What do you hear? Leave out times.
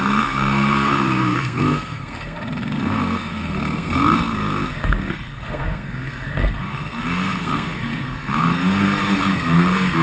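Off-road dirt bike engines revving up and down as riders climb a slope.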